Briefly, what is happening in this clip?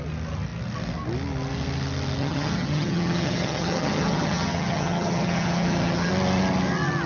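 Engines of compact demolition-derby cars running and revving on a dirt arena.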